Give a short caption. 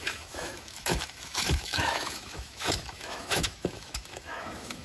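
Steel shovel digging into soft earth and root-bound soil: irregular scrapes, chops and thuds as the blade is driven in and soil is lifted.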